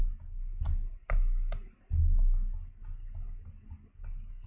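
Stylus clicking and tapping on a tablet while writing small numbers by hand: a few sharp clicks, then a run of faint light ticks. Two or three dull low thumps come through, the loudest a little after two seconds in.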